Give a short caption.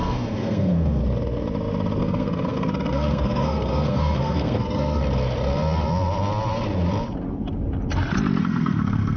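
Two-stroke gas engine of a Primal RC Raminator, a giant radio-controlled monster truck, running as the truck drives.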